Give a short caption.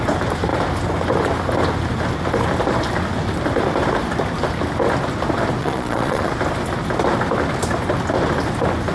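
Steady rain falling on wet brick pavers and garden leaves, with many close individual drops tapping.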